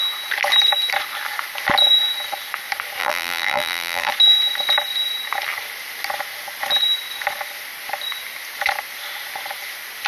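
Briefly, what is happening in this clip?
Footsteps on a dirt forest trail mixed with handling knocks on a handheld camera: irregular light ticks and thumps.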